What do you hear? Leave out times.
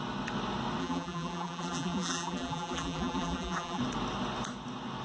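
A few light clicks and taps as a small metal tool works a screw into a plastic part.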